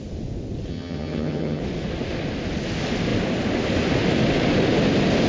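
Ocean surf: a wave washing in, the rush building steadily and loudest near the end.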